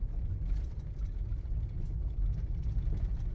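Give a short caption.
Vehicle driving on a wet road, heard from inside the cab: a steady, loud low rumble of engine and tyres.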